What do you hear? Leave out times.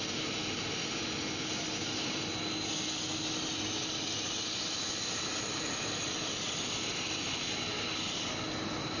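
Steady running noise of a PVC braided hose extrusion line, with a constant high-pitched whine throughout.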